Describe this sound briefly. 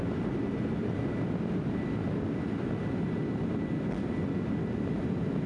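Inside the cabin of a Boeing 737-800 over the wing during the takeoff roll.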